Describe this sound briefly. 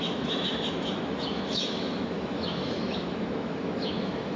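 Sparrows chirping, many short repeated chirps from several birds scattered throughout, over a steady background noise.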